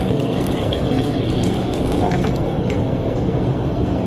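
Water pouring from a plastic graduated cylinder into a cut soda bottle, trickling and dripping. The stream thins to drips about halfway through as the cylinder is drained.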